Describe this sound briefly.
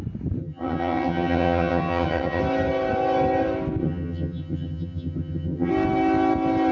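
Diesel freight locomotive's multi-chime air horn sounding a chord in three blasts.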